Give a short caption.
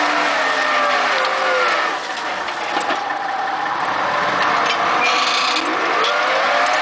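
Massey Ferguson 3085 tractor's diesel engine working under load, pulling an Amazone Catros compact disc harrow through dry soil, over the dense noise of the discs cutting the ground.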